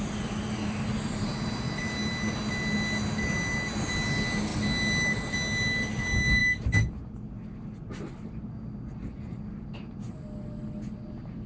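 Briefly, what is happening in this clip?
Electric commuter train standing at a stop with a low steady hum.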